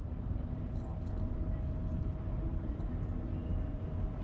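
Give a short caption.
Outdoor promenade ambience: passers-by talking in the background over a steady hum.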